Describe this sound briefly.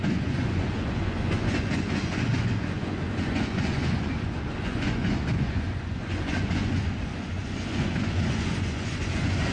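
Double-stack intermodal container train's well cars rolling past, a steady rumble of steel wheels on rail with a rhythmic clickety-clack as the trucks pass over the rail.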